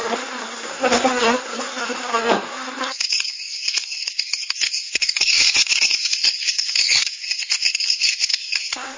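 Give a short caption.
Honeybee colony buzzing around an opened hive as a frame of brood is held up: a steady hum of many bees.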